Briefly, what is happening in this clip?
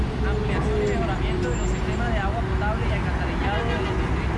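A man talking over the constant low rumble of road traffic and site noise, with a steady drone that wavers slightly in pitch underneath.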